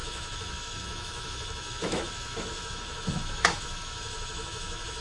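Steady machine hum, with a few knocks and scrapes of a spoon and a stainless steel bowl as tuna filling is worked out of it into a plastic container; the sharpest knock comes a little before three and a half seconds in.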